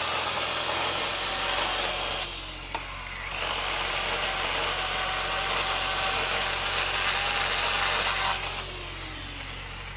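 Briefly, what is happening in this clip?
Bosch electric chainsaw cutting through dead branches.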